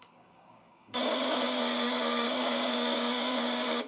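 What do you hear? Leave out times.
Homemade fish-shocker's vibrating contact breaker with widia-steel points, buzzing steadily as it chops the 12 V battery current into the coil.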